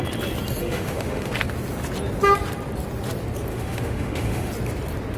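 A single short car horn toot about two seconds in, over a steady low rumble of street traffic.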